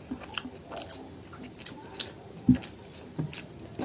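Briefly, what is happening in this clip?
Close-up chewing of a mouthful of gobhi paratha (cauliflower-stuffed flatbread), with many small sharp mouth clicks and smacks throughout.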